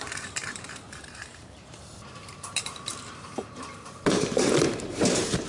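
Cardboard shipping box being handled to get at wire cage panels: rustling and scraping of cardboard and plastic wrap, starting suddenly about four seconds in after a few faint clicks.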